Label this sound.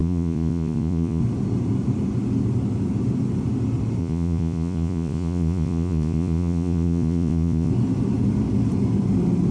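turboprop aircraft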